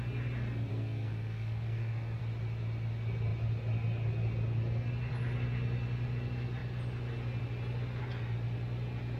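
Jeep Cherokee XJ engine running at steady revs under load as it climbs a steep concrete slab, a loud, even drone.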